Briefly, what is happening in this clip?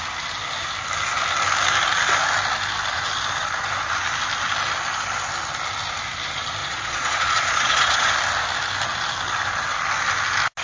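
Battery-powered toy train running on a plastic track, its small motor and wheels making a steady whirring rattle.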